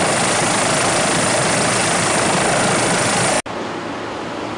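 Loud, steady rush of wind and water on an open microphone at sea, without any engine note. About three and a half seconds in it cuts off suddenly, giving way to a quieter steady rumble inside a yacht's cabin.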